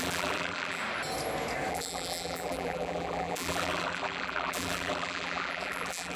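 Three 9mm pistol shots from a Ruger Security-9, each with a long echoing tail off the walls of an indoor range: one as the sound begins, then two more a little over a second apart about halfway through.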